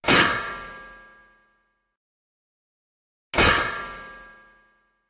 Steel Spring Bear Trap
Hard Hit metallic bear spring trap clamps shut
Close, Shut, Trap, Bear